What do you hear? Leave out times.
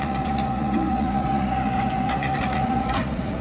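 Backhoe loader's diesel engine running steadily at a distance.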